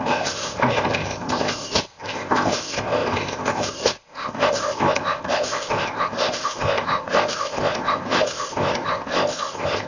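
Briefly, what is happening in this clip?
1898 Deutz H4.3 petroleum (kerosene) stationary engine running, its valve gear and linkages clattering in a quick, steady rhythm, broken by four brief gaps.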